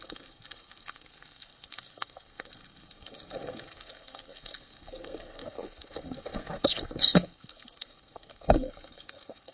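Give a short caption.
Underwater sound picked up through a camera housing: a steady fine crackling with scattered small bubbling sounds.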